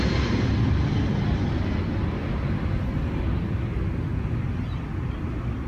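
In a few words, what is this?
engine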